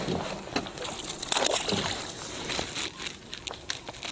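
Water sloshing and splashing against a landing net as a hooked rainbow trout is netted beside the boat, with irregular sharp splashes and a busier burst about one and a half seconds in.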